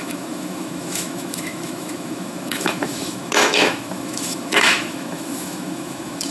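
Small spring snips working on fishing line: a few faint clicks about two and a half seconds in, then two sharp snips a little over a second apart.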